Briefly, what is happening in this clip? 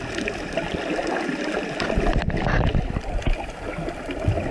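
Muffled water sound through a GoPro's waterproof housing held underwater: water rushing and gurgling around the case as it moves, with scattered clicks and crackles.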